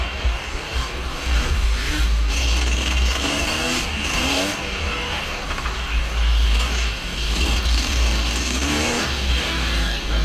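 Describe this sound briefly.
Vintage motocross bike's engine revving up and falling back again and again as the rider works the throttle and gears, heard close from an on-bike camera with wind rumble.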